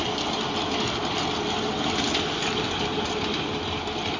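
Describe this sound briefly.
Tractor-drawn F209 potato digger at work: steady clattering and rattling of its rod-chain elevator shaking potatoes and soil, with the tractor engine running underneath.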